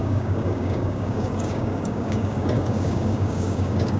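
A boat's engine running steadily with a constant low hum.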